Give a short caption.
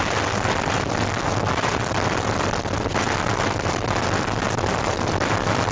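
Express passenger train running at about 105 km/h, heard from an open window: wind rushing over the microphone with the steady rumble of the coach's wheels on the rails. The noise is loud and even.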